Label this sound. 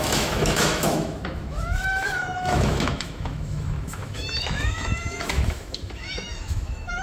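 kitten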